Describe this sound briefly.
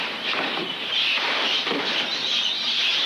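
Farmed mink squealing and chattering in wire-mesh cages, short high squeaks over a steady rough clatter.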